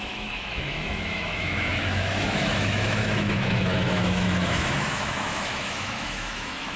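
A motor vehicle passing with a low hum, swelling to a peak about three and a half seconds in and then fading.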